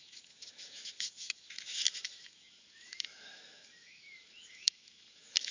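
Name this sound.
handling noise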